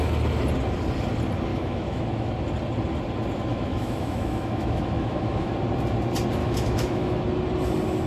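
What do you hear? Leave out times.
Scania N94UB OmniCity single-deck bus heard from inside the passenger saloon, its rear-mounted diesel engine running while the bus drives.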